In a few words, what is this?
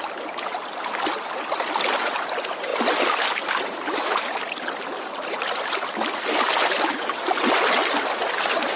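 water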